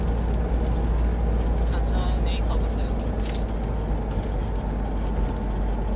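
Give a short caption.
Steady low drone of a bus's engine and road noise, heard from inside the cab while cruising on the motorway.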